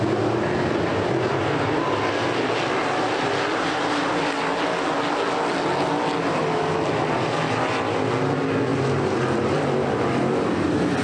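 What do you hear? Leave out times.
A pack of UMP dirt modified race cars' V8 engines running around a dirt oval, the engine note of the field rising and falling as the cars accelerate and back off.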